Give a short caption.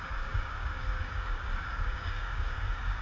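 Wind buffeting the microphone in uneven gusts, a low fluttering rumble, over a steady faint hiss.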